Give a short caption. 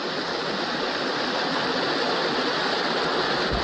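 Mountain stream water running and splashing over granite rocks, a steady rushing that grows gradually louder.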